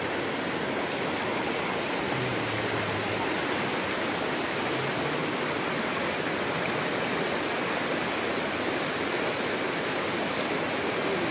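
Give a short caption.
Swollen river water rushing steadily through and past a bamboo fish weir, with water pouring through gaps in the fencing.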